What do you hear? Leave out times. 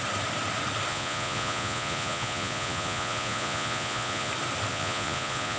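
A small waterfall in flood pouring into a swollen, muddy stream: a loud, steady rush of white water that does not change.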